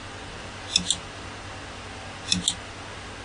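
Computer mouse button clicked twice, about a second and a half apart. Each click is a quick press-and-release pair.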